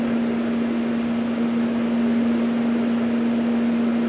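A steady low electrical hum with a faint background hiss, holding one pitch throughout, and a tiny tick about three and a half seconds in.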